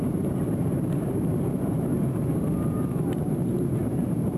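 Steady low rumble of airflow and engines, heard inside the cabin of an Airbus A340-300 airliner descending on approach.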